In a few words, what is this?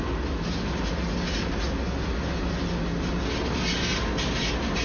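freight train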